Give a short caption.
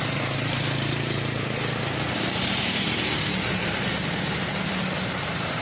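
Road traffic: motor vehicle engines running steadily, a continuous low engine hum under street noise.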